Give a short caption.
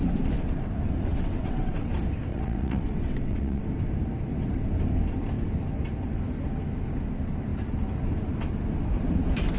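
Intercity bus running on the road.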